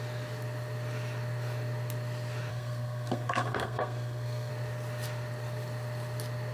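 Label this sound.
handling noise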